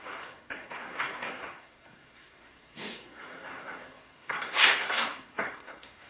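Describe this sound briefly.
Pencil scratching on particle board and a small metal hinge clinking and knocking against the board as its screw holes are marked out: a string of short scrapes and taps.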